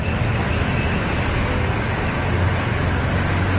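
Street traffic: a steady low engine hum from passing motor vehicles, swelling about two and a half seconds in.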